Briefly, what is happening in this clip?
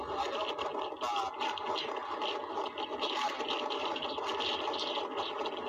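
Indistinct voices over a steady, even drone.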